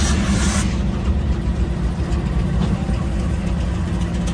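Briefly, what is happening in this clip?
Diesel locomotive engine running steadily at low revs, with several short hisses of air from the train's air brakes.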